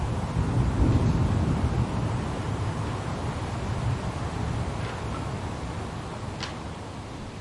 The sound of a distant thunderstorm. Please write in the comments where you used this sound. Thanks!